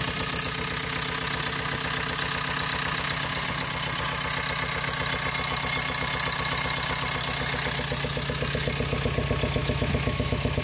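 JCB ecoMAX four-cylinder diesel engine of a JS130 LC T4i excavator idling with a steady, rapid pulsing, heard with the engine compartment open. It gets louder near the end.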